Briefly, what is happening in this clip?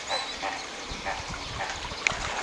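Outdoor animal-enclosure ambience.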